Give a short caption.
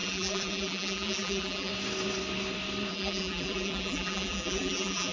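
Steady electrical hum with a light hiss behind it.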